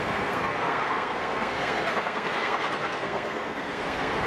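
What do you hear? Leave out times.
Long passenger express train passing close at speed, a steady loud rush and rattle of coach wheels on the rails.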